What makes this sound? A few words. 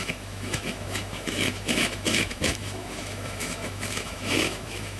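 sponge scratching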